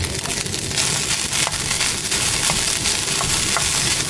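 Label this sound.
stir-frying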